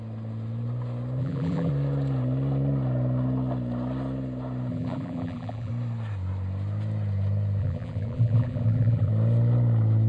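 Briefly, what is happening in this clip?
Mitsubishi Legnum VR-4's twin-turbo V6 revving as the all-wheel-drive wagon slides in circles on snow, its note rising and dipping with the throttle.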